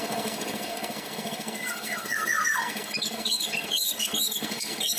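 Orange-headed thrush (anis merah) singing: a short whistled phrase gliding down about two seconds in, then a rapid run of high, chattering chirps over the last two seconds.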